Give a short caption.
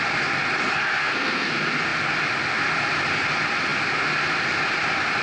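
Kymco Agility City 125 cc scooter riding at about 60 km/h.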